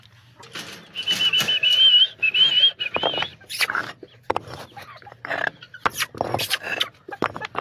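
Loose bricks knocking and scraping as they are pulled from a hole in a hen house wall to let the hens out. A wavering, warbling whistle sounds about a second in and lasts about two seconds.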